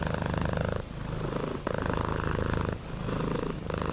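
A domestic cat purring close up, in a steady rhythm that swells and eases about once a second as it breathes in and out.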